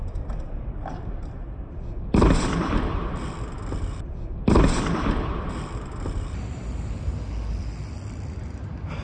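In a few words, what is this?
bicycle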